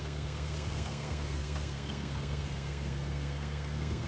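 Engine of the truck carrying the camera running steadily with a low, even hum, heard from on board.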